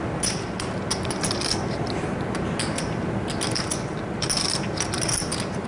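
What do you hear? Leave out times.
Poker chips clicking as players riffle and handle them at the table: an irregular run of sharp, short clicks.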